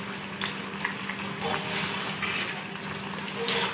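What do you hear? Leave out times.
Tomato malpua deep-frying in hot oil: faint bubbling and crackling, with a steady low hum underneath.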